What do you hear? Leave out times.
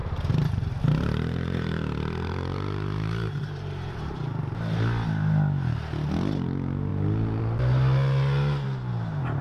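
Small pit bike engine revving up and down again and again as it is ridden around a dirt track with jumps, its pitch rising and falling with each burst of throttle.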